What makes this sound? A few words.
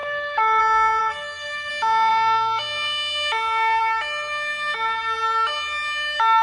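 siren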